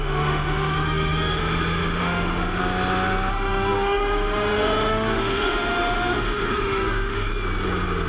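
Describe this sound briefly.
Formula Mazda race car's rotary engine heard onboard, pulling hard through the gears.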